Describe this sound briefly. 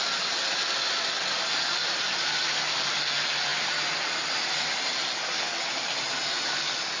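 OO-gauge model train running on its layout: a steady rumble and rattle of wheels rolling over the track.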